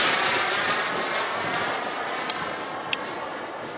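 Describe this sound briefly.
Turbine engine of a radio-controlled model F-16 jet making a pass.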